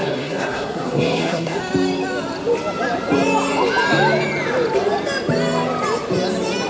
провулок Прибузький, Вінниця, Вінницька область, Україна - Alley12,7sound16makeshiftbeach
Ukraine / Vinnytsia / project Alley 12,7 / sound #16 / makeshift beach